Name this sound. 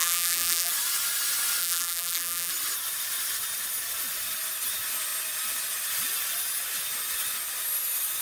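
table saw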